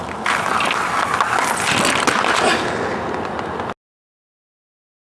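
Inline skates rolling on a hard court, with a run of sharp clacks, knocks and scrapes as the rollerblader jumps onto the tennis net to grind it. The sound cuts off to dead silence about four seconds in.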